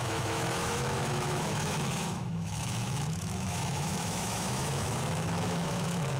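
Several demolition derby cars' engines running and revving together, loud, as a steady low rumble.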